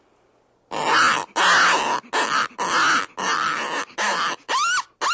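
Yote Buster open-reed predator call blown with the reed slid all the way out, imitating a coyote fight. After about a second of quiet comes a string of short, gravelly growls, then near the end two high, rising pup-distress yelps, the sound of a coyote being bitten.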